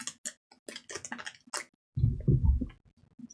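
Mostly near silence with faint scattered clicks of scissors cutting the plastic shrink wrap on a trading-card booster box, and a soft low thump about two and a half seconds in.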